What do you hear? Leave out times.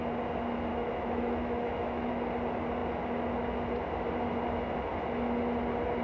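An EF64 electric locomotive's steady electric hum over a rushing noise, slowly growing louder as the train draws nearer.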